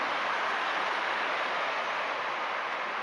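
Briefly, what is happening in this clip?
Steady road traffic: cars passing close by in a single lane, a continuous hiss of tyres and engines that eases off slowly.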